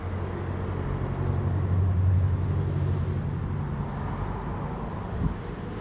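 Street traffic: a steady low rumble of vehicle engines that swells in the middle, with one short knock near the end.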